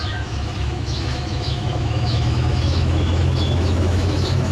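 A steady low hum, slowly growing louder, with short high bird chirps repeating over it.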